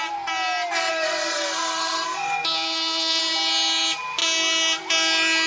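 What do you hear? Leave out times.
Fire engine sirens and horns sounding together.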